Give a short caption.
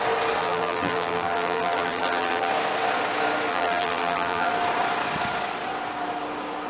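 Diesel railcar engine running steadily at idle, a constant hum with a few held tones under a rushing haze, heard from inside the railcar.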